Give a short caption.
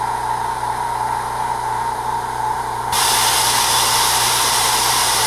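Fortress 26-gallon Ultra Quiet air compressor running steadily on its break-in run with the drain valve open: an even motor hum with a steady tone.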